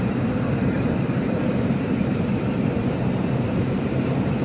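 Breda A650 subway car running through a tunnel, heard from inside the car: a steady rumble of steel wheels on rail and the GE 5GEB traction motors.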